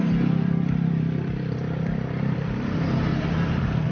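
A small engine running steadily at a constant speed, a low droning hum that does not change pitch.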